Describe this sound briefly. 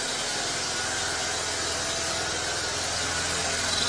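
Engine of a truck-mounted high-pressure sewer jetter running steadily just after starting: a low hum under a broad mechanical hiss.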